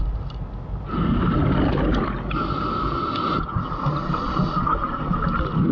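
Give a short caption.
Scuba regulator breathing underwater, heard through the camera housing: hissing inhalations and bubbling exhalations.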